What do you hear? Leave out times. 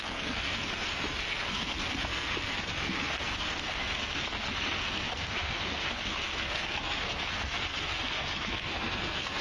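Steady rushing hiss of sea water and wind heard from a moving boat.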